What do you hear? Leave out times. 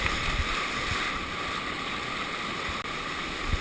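Whitewater rapids rushing steadily around a kayak.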